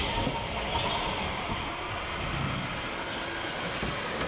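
Rental kart running at speed on an indoor track: steady rumble of the kart's motor and tyres, with wind buffeting the onboard microphone.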